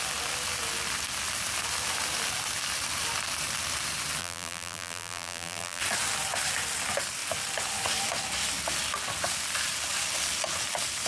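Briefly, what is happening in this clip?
Chili, lemongrass and garlic paste sizzling in hot oil in a wok, stirred with a metal spatula that scrapes and taps the pan now and then.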